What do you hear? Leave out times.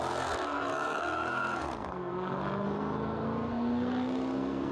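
2016 Dodge Charger 392's 6.4-litre HEMI V8 with a muffler delete idling.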